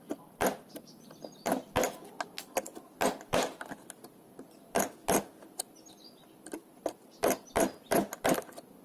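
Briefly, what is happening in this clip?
Chisel being struck again and again to chop out the waste of a wooden L joint in a clamped block of hardwood: sharp knocks in quick runs with short pauses.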